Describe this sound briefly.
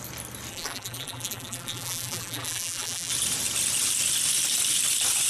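Rainsticks tipped end over end, the filling trickling down through the tube in a long, even rain-like hiss.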